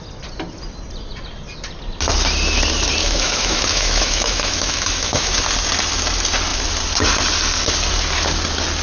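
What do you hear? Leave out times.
Skewered pieces of heart meat sizzling over hot charcoal, a dense steady hiss with scattered sharp crackles and clicks.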